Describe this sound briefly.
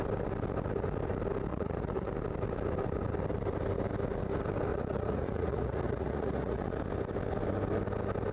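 Jump plane's engine and propeller running steadily at the open door, a constant drone with wind rushing in.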